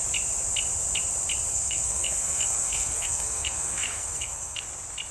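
A steady high-pitched insect drone, with short chirps repeating evenly about two and a half times a second; the sound begins to fade near the end.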